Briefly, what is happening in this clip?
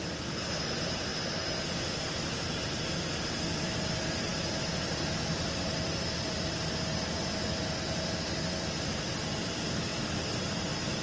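Steady drone of a bus driving at highway speed, its engine and tyre noise heard from inside the cabin, with a thin steady high whine above it.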